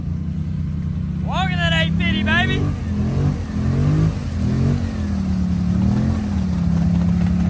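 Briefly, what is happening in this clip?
Polaris Sportsman 850 ATV's twin-cylinder engine running hard in deep mud. It holds steady revs, steps its pitch a couple of times.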